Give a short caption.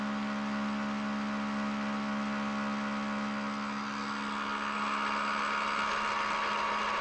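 Metal lathe running under power, taking a facing cut across a forged 8620 steel gear blank.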